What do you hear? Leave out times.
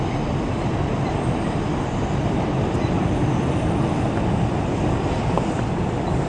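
Electric commuter train running past on an elevated viaduct: a steady rumble of wheels on rails.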